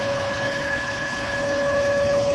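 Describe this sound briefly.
Semi-automatic 5-gallon bottle blow-moulding machine running: a steady mechanical whir with faint steady whining tones.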